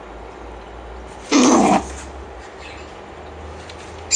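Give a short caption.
Bull terrier puppy nosing at a glass hamster tank: a few scattered short sniffs and knocks.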